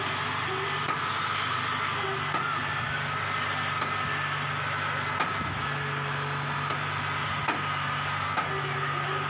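Kubota DC70 rice combine harvester's diesel engine running steadily as the tracked machine climbs the loading ramps, with a steady high whine over the engine and a few sharp knocks about halfway through.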